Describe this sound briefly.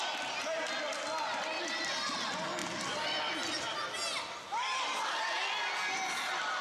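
A basketball bouncing on a hardwood gym floor amid game noise.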